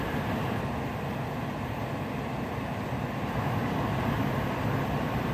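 Shinkansen bullet train running at speed, heard from inside the passenger cabin: a steady low rumble.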